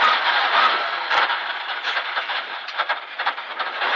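Rally car running on a gravel stage, heard from inside the cabin: steady engine and road noise that fades as the car slows for a tight turn, with a single sharp knock about one and a half seconds in.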